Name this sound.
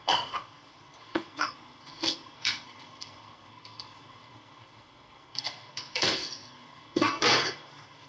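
kitchen utensils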